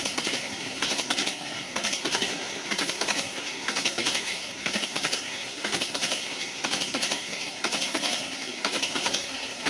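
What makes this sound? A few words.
freight train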